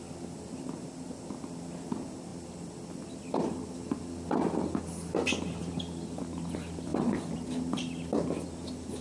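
Tennis ball struck by rackets and bouncing on the court in a rally: a run of sharp pops starting about three seconds in, roughly a second apart.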